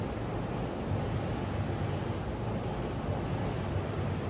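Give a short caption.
E233 series 7000-numbered electric commuter train running past close by as it pulls out of the platform: a loud, steady rumble of wheels and running gear.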